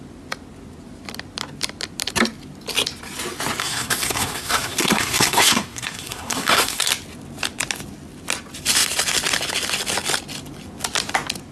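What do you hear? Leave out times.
Paper lid of an Acecook instant yakisoba cup being peeled open, with crinkling and rustling as the lid and foil seasoning sachets are handled.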